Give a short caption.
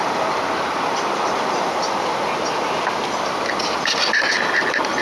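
Steady outdoor street noise, even and without any clear engine or voice.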